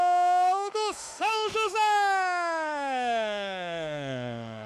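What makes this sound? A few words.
commentator voice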